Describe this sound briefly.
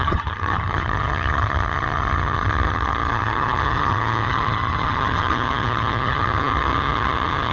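Go-kart engine heard from the driver's seat, running hard through a lap. Its pitch rises on the straights and drops into the corners, over a low rumble.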